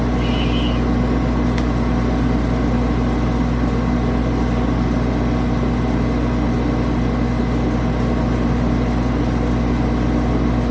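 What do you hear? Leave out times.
Steady low mechanical hum of room equipment, unchanging throughout.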